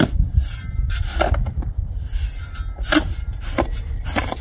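Shovel blade scraping and striking gravelly soil on rock as earth is dug and heaped. There are about six sharp scrapes, roughly a second apart, over a steady low rumble.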